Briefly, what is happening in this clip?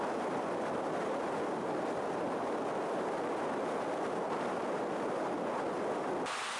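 Strong wind blowing across the camera microphone.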